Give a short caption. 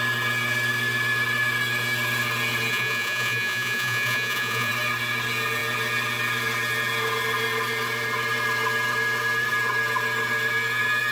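Craftsman two-speed bench band saw starting up and running free with a steady hum.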